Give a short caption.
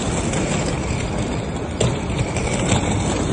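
Wind on the microphone outdoors: a steady rushing noise.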